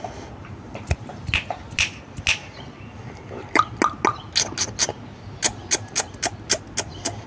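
A series of sharp clicks: three loud ones about half a second apart, then a quicker run of about a dozen softer ones.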